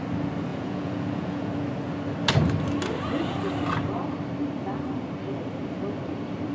Delancey St, New York, NY, USA - Commuting during COVID-19
Delancey Street/Essex Street train station.
This station connects F, J, and M train lines with people commuting to work from Brooklyn, Queens, and Coney Island. As a result, this station tends to be very crowded, especially during rush hour. This recording captures the soundscape of the station at 6:40 am (close to rush hour) emptied of people due to the Covid-19 quarantine.
Zoom h6